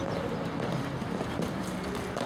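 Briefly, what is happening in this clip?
Hooves of a cantering show-jumping horse striking the arena surface.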